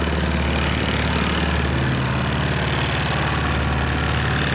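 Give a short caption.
A sailboat's inboard engine running steadily at low revs, a constant low hum.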